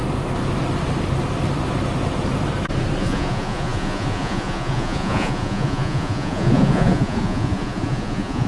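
Car engine running steadily, a low even hum, with a brief louder rumble about six and a half seconds in.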